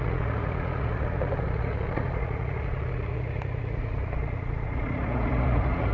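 Motorcycle engine running under way, with a short rise and fall in revs near the start and the pitch climbing near the end as the bike accelerates.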